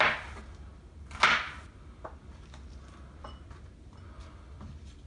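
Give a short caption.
Chef's knife slicing through a red onion and knocking down onto a plastic cutting board.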